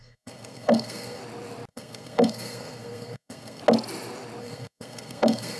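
A knock on a honeybee hive followed within a third of a second by the colony's hiss, very sharp, like a snare, played four times about a second and a half apart. Such short, sharp hisses are what the beekeeper takes to go with a colony that is not preparing to swarm.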